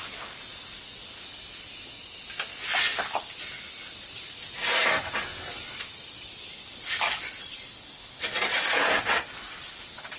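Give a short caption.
Insects buzzing steadily in a high pitch.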